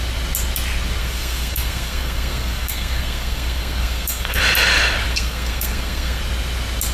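Scattered computer mouse clicks, irregularly spaced about once a second, over a steady low hum, with a brief soft hiss about four and a half seconds in.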